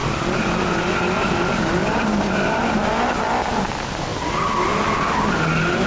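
Competition car's engine revving hard through a cone slalom, its pitch rising and falling with the throttle and dipping briefly about four and a half seconds in before climbing again.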